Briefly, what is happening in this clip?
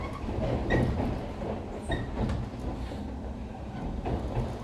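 JR West 105 series electric train heard from inside its motor car while running, with steady rumble from wheels and motors and scattered clicks from the track. The noise eases off gradually, as the train slows for the next station.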